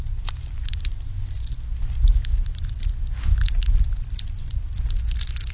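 Metal chopsticks breaking an egg yolk and stirring it through sauce-coated black bean ramen noodles: many short clicks and wet squishes, more of them in the second half, over a steady low hum.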